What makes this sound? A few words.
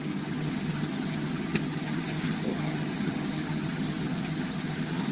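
ambient noise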